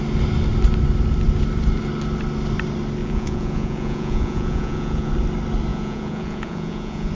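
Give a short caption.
Wind buffeting the microphone in gusts high up on a parasail, over a steady engine drone from the towing motorboat far below.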